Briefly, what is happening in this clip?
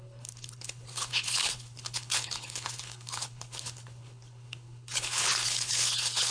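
Foil wrapper of an O-Pee-Chee Platinum hockey card pack being torn open and crinkled in the hands.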